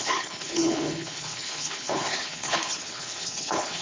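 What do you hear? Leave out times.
Sliced onions sizzling in hot oil in a nonstick wok, stirred with a spatula that knocks and scrapes against the pan again and again.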